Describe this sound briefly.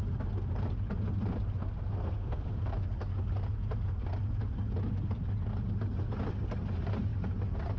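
A 2-6-2 narrow-gauge steam tank locomotive running along the line, heard from its cab: a steady, loud rumble with many small knocks and clatters throughout.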